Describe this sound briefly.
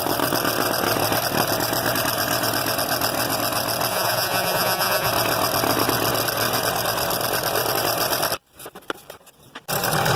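Scroll saw running with its blade rapidly reciprocating as it cuts through wood.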